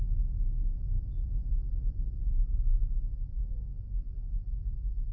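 Steady low rumble of a car moving slowly, heard from inside the cabin, with a faint steady high hiss.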